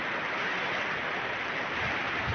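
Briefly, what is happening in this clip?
Heavy tropical downpour: a steady hiss of hard rain falling on plants and ground.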